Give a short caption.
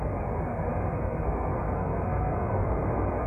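A moving vehicle's steady rumble.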